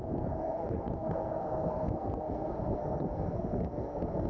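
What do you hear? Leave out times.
Wind buffeting the microphone of a rider on a moving e-bike, a loud rough rumble with scattered small clicks.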